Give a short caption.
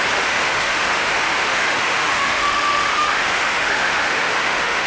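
Audience applauding steadily and densely.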